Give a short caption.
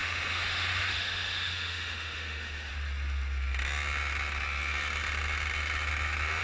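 Go-kart engine heard from onboard, with wind noise.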